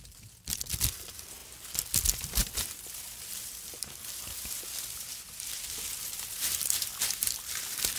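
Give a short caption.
Clear edible starch-film 'tape' (oblate) being crumpled and pulled apart close to the microphone: a dense run of irregular crinkles and crackles.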